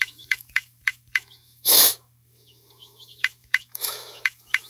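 Phone on-screen keyboard clicking as a word is typed letter by letter: five quick key clicks, a pause of about two seconds, then the clicks start again about three a second. About two seconds in, one loud, short burst of breath noise is the loudest sound.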